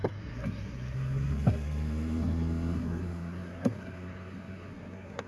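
Steel-string acoustic guitar strummed in a handful of separate strokes, its chords ringing on between them, over a low rumble that swells toward the middle and then fades.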